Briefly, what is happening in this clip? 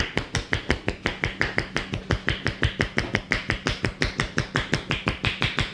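Head-massage tapping: palms pressed together with loosely joined fingers strike the scalp in a fast, even run of sharp clicks.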